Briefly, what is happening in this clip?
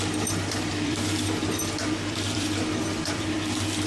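Small vertical four-side-sealing powder sachet packing machine running: a steady motor hum with regular mechanical clicking as it forms, seals and cuts the bags.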